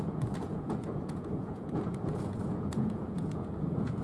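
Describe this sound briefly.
Steady rumble and rattle of a heritage railway carriage running along the track, heard from on board, with frequent small clicks and knocks.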